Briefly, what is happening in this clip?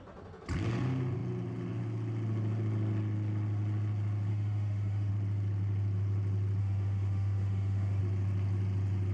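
A 2021 C8 Corvette's 6.2-litre V8, with headers.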